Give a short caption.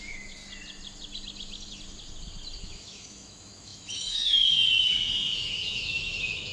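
Eagle calls: high, gliding chirps and whistles.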